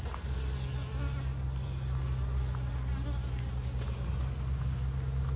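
A colony of honeybees buzzing around an opened hive: a steady, low, even hum.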